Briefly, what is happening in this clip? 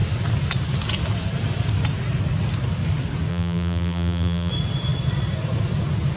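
A steady low rumble of outdoor background noise.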